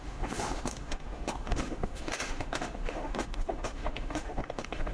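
Eating a blue jelly sweet: biting and chewing, heard as a dense run of sharp clicks and crunches.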